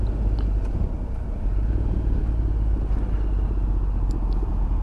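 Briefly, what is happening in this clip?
Honda NC750X motorcycle riding at road speed: its parallel-twin engine drones steadily under a constant rush of road noise.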